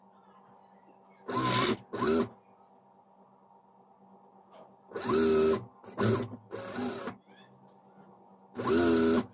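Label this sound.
sewing machine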